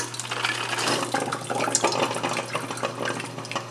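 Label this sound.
coffee maker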